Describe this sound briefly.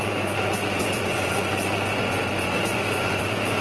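Steady drone of farm machinery heard from inside a tractor cab, with a strong low hum: the tractor's engine running under load alongside a combine harvester cutting wheat.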